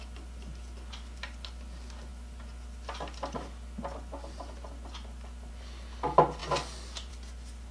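Handling sounds of crimping a wire terminal: scattered small clicks and clinks of a hand crimping tool and plastic-insulated crimp terminals, with the loudest cluster about six and a half seconds in. A steady low electrical hum sits underneath.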